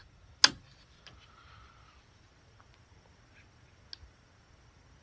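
A quick run of small clicks, then one sharper click about half a second in and a few faint ticks: the action of an FX Panthera .30 air rifle being cycled and reloaded between shots of a group.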